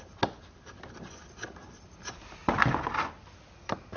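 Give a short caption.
Plastic parts clicking, knocking and rubbing as a fog light is worked into a plastic bumper cover by hand.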